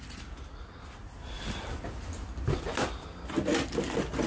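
Low room tone with a few sharp knocks and scuffs in the second half, like footsteps and objects shifting on a debris-strewn floor.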